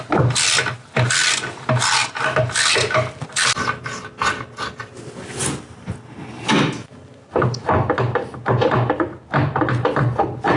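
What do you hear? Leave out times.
Socket ratchet clicking in long runs of quick clicks as the nuts holding a master cylinder to the brake booster are loosened and spun off.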